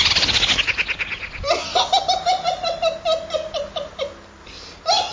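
Loud, high-pitched laughter in quick repeated ha-ha bursts, breaking off briefly twice.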